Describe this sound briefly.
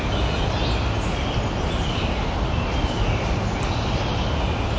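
Outdoor background: birds chirping now and then over steady low background noise.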